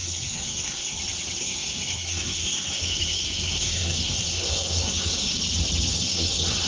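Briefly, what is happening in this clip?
A steady, high-pitched insect chorus of crickets and katydids trilling, over a low rumble.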